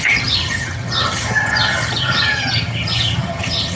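Chickens clucking and small birds chirping over and over, with one sharp click just after the start.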